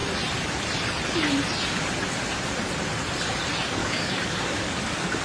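Steady outdoor ambience: an even hiss with a few faint bird calls.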